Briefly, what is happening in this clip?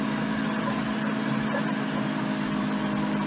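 Boiled beef pieces sizzling steadily as they fry in oily tomato-and-spice masala in an aluminium pot while being stirred, the bhuna stage of a beef pulao. A steady low hum runs underneath.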